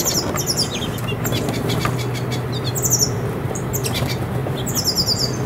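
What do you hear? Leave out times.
Small songbirds chirping: many short, high-pitched notes, a lot of them sweeping down in pitch, come in quick phrases one after another.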